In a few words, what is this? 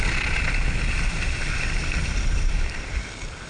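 skis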